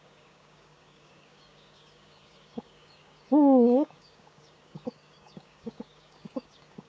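Male Eurasian eagle-owl giving one deep courtship hoot about three and a half seconds in. A run of short, quiet notes follows over the next few seconds.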